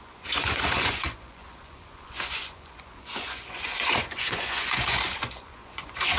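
Plastic marker barrels clicking against each other and rustling in a fabric pencil case as a hand rummages for the next pen. The clicks come in scattered, irregular bunches.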